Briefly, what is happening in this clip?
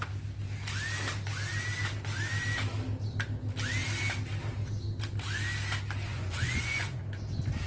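Used Makita cordless drill being test-run in the hand: the trigger is pulled a dozen or so times. Each short run spins the motor up to a steady whine.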